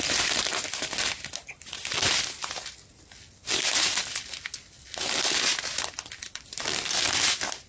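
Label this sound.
plastic bag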